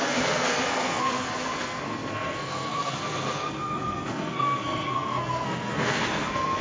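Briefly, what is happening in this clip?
Cobra III rotary arm stretch wrapping machine running, a steady mechanical noise.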